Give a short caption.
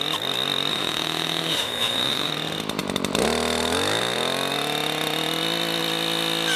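Echo SRM-3020T two-stroke brush cutter running at full throttle with a Forester 9-inch carbide-tipped chainsaw-tooth blade. The engine bogs down and picks back up several times as the blade bites into chokecherry stems.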